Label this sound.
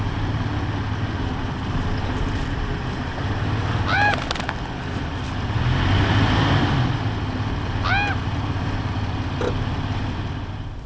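jeep engine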